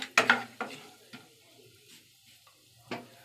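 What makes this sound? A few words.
frying pan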